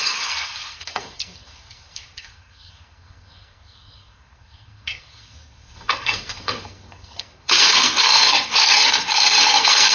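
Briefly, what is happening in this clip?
Corded electric impact gun running in three bursts as it spins lug nuts off a car's wheel studs.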